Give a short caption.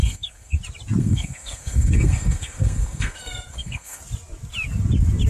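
Gusts of wind rumbling on the microphone, with small birds chirping faintly in the background.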